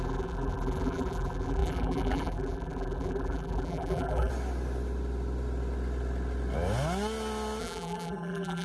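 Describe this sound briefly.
Chainsaw cutting wood. A low steady rumble comes first.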